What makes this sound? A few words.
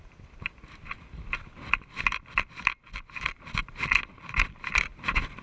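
trail movement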